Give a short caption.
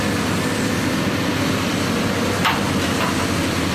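Diesel engines of heavy earthmoving machines, excavators and dump trucks, running steadily at work, with a few sharp knocks.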